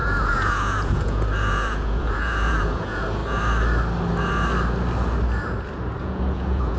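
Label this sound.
crow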